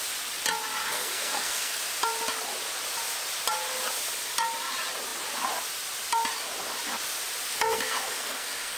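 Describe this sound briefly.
Raw meat chunks sizzling in hot oil among golden-fried onions in a large metal cooking pot.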